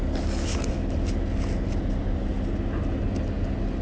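Rustling and scraping handling noise right at the camera, a cluster of brief scrapes in the first second or so and a few more after, over a steady low hum.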